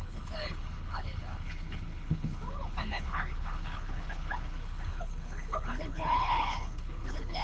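Steady low rumble of a VDL Bova Futura coach's engine and running gear, heard from inside the passenger cabin as it drives, with passengers' voices talking over it. A single knock comes about two and a half seconds in.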